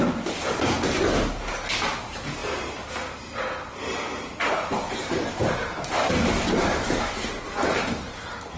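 Bodies grappling on vinyl-covered mats: bare feet and knees scuffing and thudding on the mat in an irregular string of scuffs and thumps. The heaviest thump comes about six seconds in.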